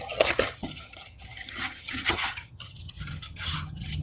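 Large tailor's scissors cutting through sheets of paper: a series of uneven snips, with the paper rustling.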